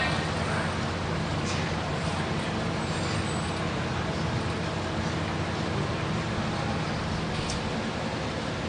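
Steady low rumble of a conference hall's room noise, with faint audience murmur and a few small knocks.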